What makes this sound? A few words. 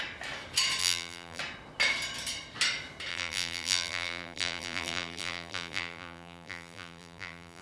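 macaw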